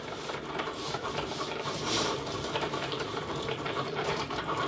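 Cricut Maker cutting machine running steadily, its carriage motors whirring with small ticks as the blade cuts a mat of printed sticker vinyl.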